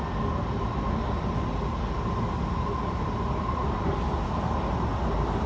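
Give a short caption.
Kawasaki C151 metro train running, heard from inside the car: a steady low rumble with a whine that rises slightly, holds.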